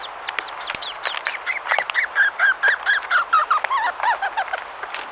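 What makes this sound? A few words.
crow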